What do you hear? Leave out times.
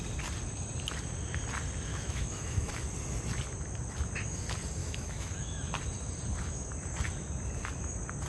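Footsteps crunching on a gravel road at a steady walking pace, over a steady high-pitched drone of rainforest insects.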